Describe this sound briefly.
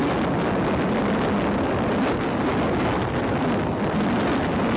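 Wind rushing over the microphone of a moving motorcycle, with a steady low engine drone underneath.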